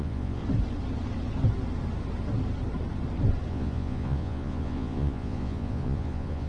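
Steady low rumble and hiss of a car driving on a rain-soaked road, heard from inside the cabin, with soft low thumps about once a second.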